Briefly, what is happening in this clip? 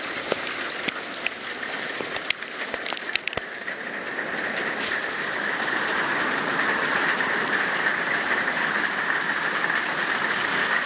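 Heavy hail pelting the ground and patio: a dense, steady rattle of countless pellets.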